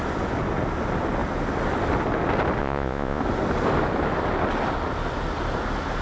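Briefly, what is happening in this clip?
Wind rumbling on a mobile phone's microphone over the open sea, with the wash of water and a low steady hum underneath.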